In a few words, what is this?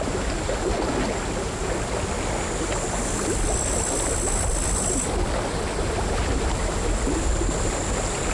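crickets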